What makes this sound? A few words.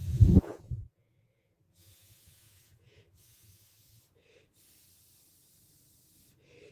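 breath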